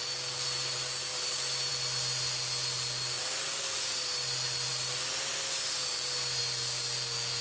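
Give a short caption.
Angle grinder with a flap disc grinding a butt weld bead down flush on steel plate: the motor runs with a steady whine that wavers slightly in pitch as the disc bears on the metal, over the rasp of the abrasive on steel.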